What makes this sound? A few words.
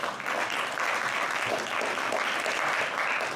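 applause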